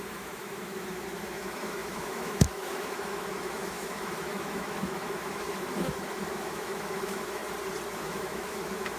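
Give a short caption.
A honeybee swarm buzzing steadily at close range, with many bees in flight around the cluster.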